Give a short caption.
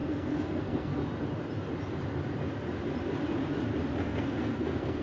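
Double-stack intermodal container train's well cars rolling past, a loud steady rumble of steel wheels on rail with occasional faint thin squeals.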